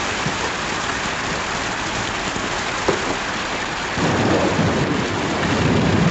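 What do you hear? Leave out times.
Steady heavy rain hissing.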